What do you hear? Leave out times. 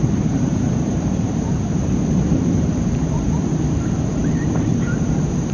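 Distant Boeing 737-500 jet engines, CFM56 turbofans, giving a steady low rumble as the airliner flies its approach, under a steady high thin whine.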